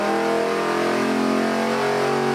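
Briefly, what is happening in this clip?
LS3 376 cubic-inch V8 with Borla stack fuel injection on an engine dyno. It idles.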